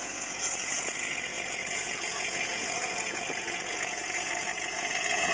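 Chevrolet Corvette Z06's 7.0-litre V8 idling, getting louder near the end.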